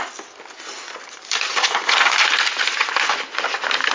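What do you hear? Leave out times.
Sheet of origami paper rustling and crinkling as it is handled and folded by hand.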